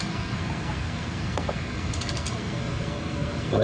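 A few faint mechanical clicks and short runs of quick ticks, with one sharper click, as the engine's crankshaft is turned by hand to bring the intake valves round to closed before the carbon on the back of the valves is cleaned.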